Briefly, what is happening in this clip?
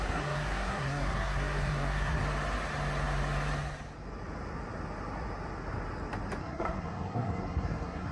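Mercedes-Benz SL500 5.0-litre V8 idling steadily just after a cold start.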